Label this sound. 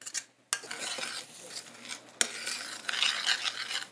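spoon scraping pan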